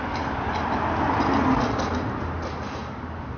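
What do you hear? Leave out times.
Paris Metro Line 6 rubber-tyred train crossing the steel viaduct overhead.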